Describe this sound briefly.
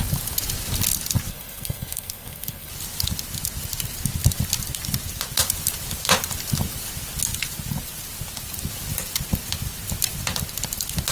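Wood fire crackling in a small wood-burning stove, with irregular sharp snaps and pops.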